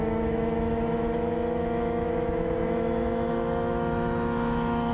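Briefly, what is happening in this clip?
Sport motorcycle engine running at highway cruise, heard from the bike itself with steady low wind rumble.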